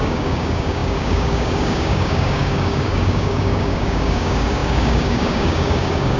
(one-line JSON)
{"title": "vancouver, canada line, marine drive station", "description": "going to work early morning", "latitude": "49.21", "longitude": "-123.12", "altitude": "14", "timezone": "Europe/Berlin"}